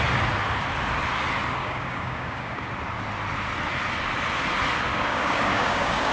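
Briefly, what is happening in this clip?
A car driving along a wet street: steady road and tyre noise over a low engine hum.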